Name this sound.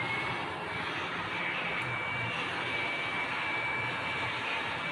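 electric motor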